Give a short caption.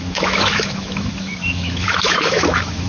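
Hands sloshing and splashing in shallow muddy water while groping for snails, in several short bursts, with a few small clicks in between. A faint steady low hum runs underneath.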